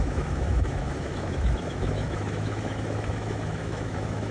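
A steady low mechanical hum over an even wash of noise like running water. Dull low bumps on the microphone come in the first second and again a little later.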